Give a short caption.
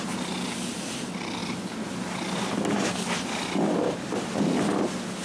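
Domestic cat purring while being massaged by hand.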